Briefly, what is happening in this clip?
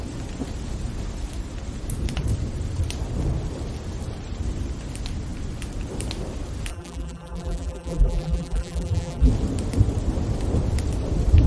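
Steady rain with scattered sharp drop ticks and deep rolling thunder.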